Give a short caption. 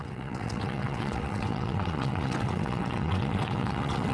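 Pot of seafood stew bubbling at a boil, with many small crackling pops from the bursting bubbles, growing gradually louder. A faint steady hum runs underneath.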